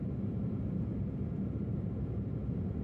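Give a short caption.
Steady cabin noise inside an Embraer E175 climbing after takeoff: a low, even rush of airflow and turbofan engine hum, with no changes.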